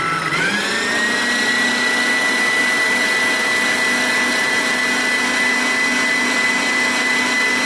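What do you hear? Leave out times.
Electric stand mixer switched on after a few faint clicks, its motor whining steadily as the whisk beats batter.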